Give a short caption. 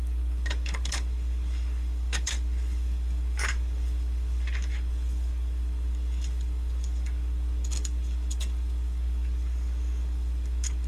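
Scattered light clicks and taps of a metal airsoft gearbox shell and its small screws being handled during reassembly, about nine in all at irregular intervals. A steady low hum runs underneath.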